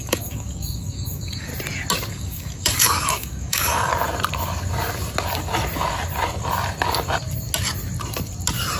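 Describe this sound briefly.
Spatula stirring a thick stew in a steel wok.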